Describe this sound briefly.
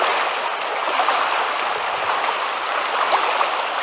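Fast, high trout river current running over rocks and riffles, a steady, even hiss of moving water.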